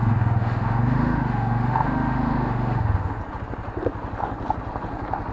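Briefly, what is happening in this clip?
Motorcycle engine running steadily.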